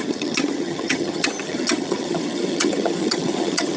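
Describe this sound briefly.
Building work.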